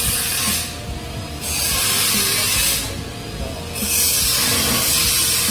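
Snap-off utility knife slicing through vinyl roll flooring along a straightedge: a scratchy hiss in three long strokes with short pauses between them.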